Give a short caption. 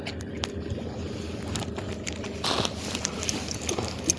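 Steady low hum of a boat engine running.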